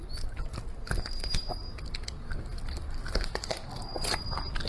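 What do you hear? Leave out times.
Close-miked eating: a person biting and chewing food, with irregular crunches, clicks and wet mouth sounds.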